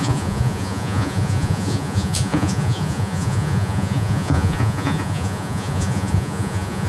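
A few sharp clicks and knocks over a steady low room hum: one just after the start, one about two seconds in, and a louder knock about four seconds in.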